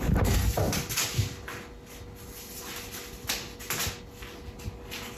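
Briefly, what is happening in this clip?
Soft rustling and small taps on blankets.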